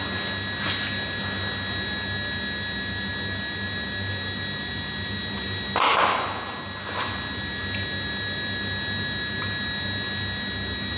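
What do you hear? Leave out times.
A few short metallic clacks as the valves are handled in the Dodge Nitro's aluminium cylinder head.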